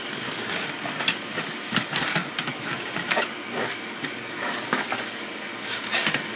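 Handling noise: irregular light clicks, taps and rustles against a clear plastic enclosure, over a steady faint hiss, dying away near the end.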